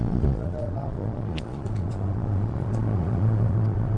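Steady low hum and rumble inside a moving gondola cable car cabin travelling along its rope, growing a little louder about halfway through, with a few light clicks.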